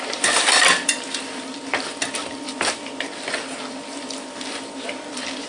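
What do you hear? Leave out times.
A mix of grated zucchini, egg and chopped greens being stirred in a plastic bowl.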